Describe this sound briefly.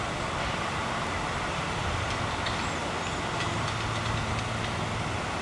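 Trailer-mounted leaf vacuum's engine and suction fan running steadily: a low hum under a rushing noise.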